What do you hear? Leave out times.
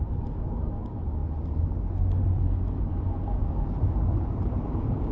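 Motor traffic on a city street.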